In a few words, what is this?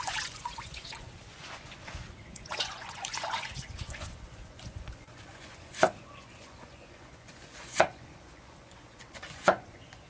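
water splashing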